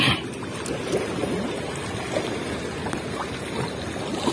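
Gentle splashing and trickling of water as a cast net is drawn out of the river by its rope, with faint small ticks through it. A short loud burst of noise comes just after the start.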